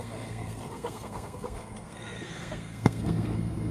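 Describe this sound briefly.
A Cane Corso panting with its mouth open, in quick rhythmic breaths.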